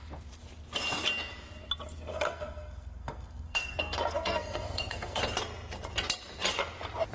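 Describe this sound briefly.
Hand ratchet clicking in short runs as engine mount bolts are run down from above, with small metal clinks of tools.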